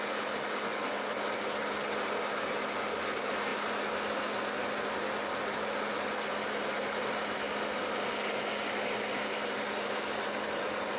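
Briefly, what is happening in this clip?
Handheld hair dryer running steadily: a constant rush of air over a low motor hum.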